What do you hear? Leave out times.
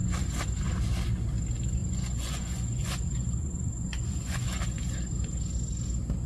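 Footsteps and rustling through grass and ferns, with scattered short crackles of leaves and stems being handled.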